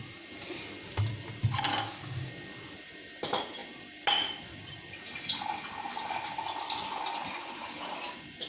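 Small amounts of water being added to flour dough in a bowl, with a few sharp clinks against the glass or bowl in the first half and then a steady trickle of pouring water.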